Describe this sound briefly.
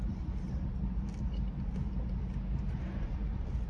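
Steady low rumble inside a parked car, with faint, scattered crunches and clicks of someone chewing food.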